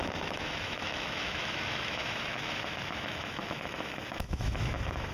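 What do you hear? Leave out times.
Aerial fireworks display.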